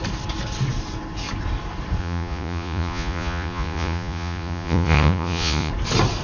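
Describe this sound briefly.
Knocks, clunks and rustling of hands at a boat's deck fuel filler as the fuel hose is taken out and the filler cap is fitted back on, over a faint steady hum.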